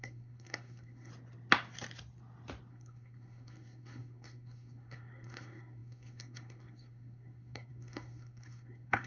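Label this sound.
foil wrapper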